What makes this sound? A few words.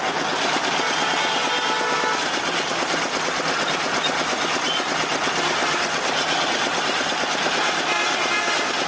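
sugarcane crusher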